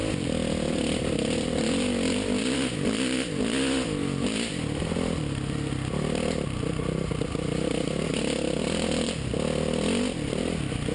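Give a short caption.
Dirt bike engine running under way, its pitch rising and falling with the throttle.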